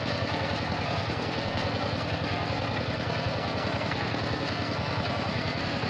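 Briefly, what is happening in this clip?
Small engine of a concrete mixer buggy running steadily at a constant speed as it turns the mixing drum.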